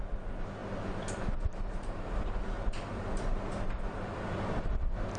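Steady low rumble and hiss with a hum of a few even tones, like wind or moving air on a clip-on microphone.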